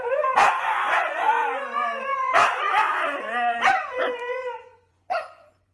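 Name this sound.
dog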